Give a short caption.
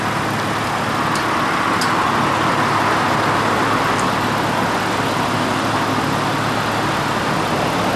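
Fire engine leaving the station: a steady traffic hum.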